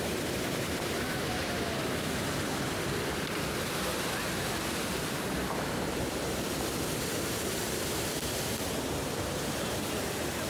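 Steady rushing of a small cascade in a rocky mountain stream, an even, unbroken water noise, with a few faint clicks.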